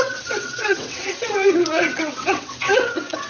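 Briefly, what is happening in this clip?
A man's drawn-out, playful vocal exclamations and hums with no clear words, wavering up and down in pitch.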